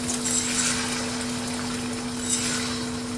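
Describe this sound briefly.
Beaten eggs frying in hot oil in a stainless steel wok, sizzling, while a fork stirs and breaks them up, scraping and clinking against the wok, with two sharper clinks late on. A steady low hum runs underneath.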